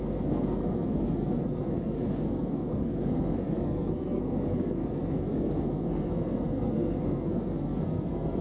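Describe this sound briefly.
Steady, deep cabin roar inside an Airbus A320neo in flight, heard from a window seat over the wing: engine and airflow noise running evenly without change.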